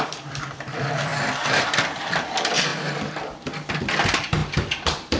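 Plastic toy vehicle pushed along a tile floor, its wheels and body rattling in a dense run of clicks and knocks.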